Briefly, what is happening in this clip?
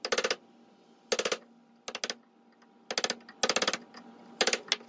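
Wooden mallet, the yellow Osage orange kind, striking a wooden-handled chisel to chop a mortise in a softwood board held in a vise: sharp knocks, some in quick runs of taps and some as single blows, with short pauses between.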